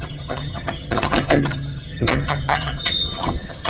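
Hand tools working on a steel exhaust pipe clamp: a run of irregular metallic clicks and knocks as the fastener is wrenched loose.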